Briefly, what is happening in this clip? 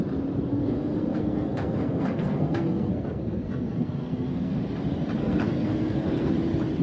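Steady low rumble of heavy traffic at a railroad crossing, a semi truck's engine among it.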